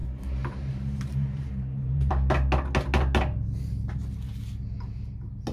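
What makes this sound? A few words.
bayonet scabbard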